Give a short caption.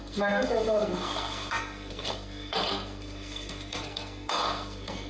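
Steel spatula stirring and scraping a thick, sticky ghee-and-jaggery mixture in a steel plate.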